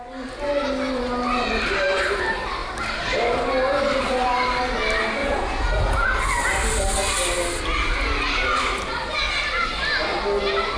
Fangyuan Township, Changhua County - Primary school
In the Primary school, Binaural recordings, Zoom H6+ Soundman OKM II
Changhua County, Taiwan, 23 December, ~15:00